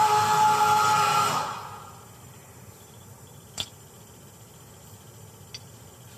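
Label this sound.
paper towel dispenser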